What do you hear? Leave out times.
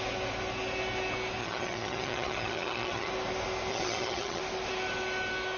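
Four-sided planer (moulder) running steadily, a loud machine hum with a constant tone held throughout.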